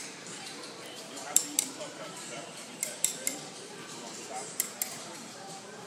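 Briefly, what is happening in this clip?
Scattered sharp clicks and clinks, a dozen or so at uneven spacing, over a steady murmur of indistinct voices.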